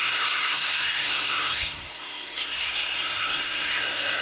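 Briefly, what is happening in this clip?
Handheld angle grinder with a cutting disc running and cutting through ply sheet, a loud steady whine and rasp.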